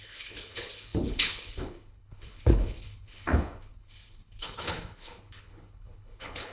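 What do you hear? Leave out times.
Irregular knocks, taps and scrapes from handling a wooden trim board and a tape measure at a miter saw.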